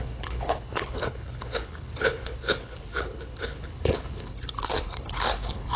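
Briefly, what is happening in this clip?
Close-miked chewing of crisp raw vegetables: a steady series of wet, sharp crunches.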